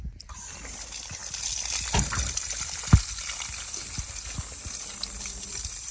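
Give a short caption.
Water running from an outdoor spigot and splashing over a rusty key held in rubber-gloved hands, rinsing off rust-remover gel.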